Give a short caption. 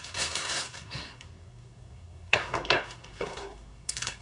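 Small plastic zip-lock bag crinkling and rustling as it is pulled open and a part is taken out.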